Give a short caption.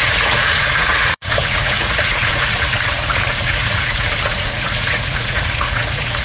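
Whole fish deep-frying in hot oil in a wok.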